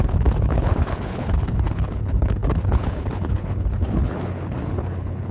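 Heavy wind buffeting on the microphone as a bass boat runs under outboard power, with the engine's low rumble underneath.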